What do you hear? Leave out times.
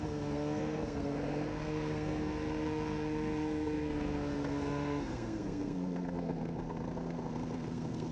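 Two-stroke Arctic Cat mountain snowmobile engine being ridden through deep powder, its pitch rising and falling over and over as the throttle is worked.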